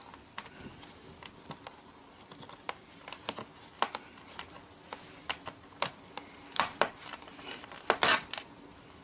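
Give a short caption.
Scattered small clicks, taps and scratches of a precision screwdriver tip and fingers prying a sticky adhesive strip off the bottom of a laptop case.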